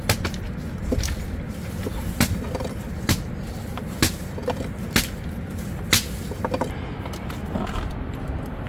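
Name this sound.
knocks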